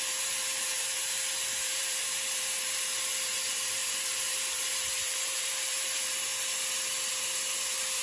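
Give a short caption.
Motor of a small power tool running steadily with a constant whine, spinning a slug blank in its chuck while sandpaper is held against the turning piece, adding a steady rubbing hiss.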